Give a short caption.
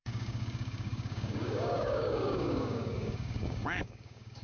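Small motor-vehicle engine running, heard from inside the passenger cab.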